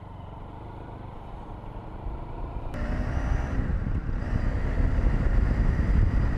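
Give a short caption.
Motorcycle engine running at low speed.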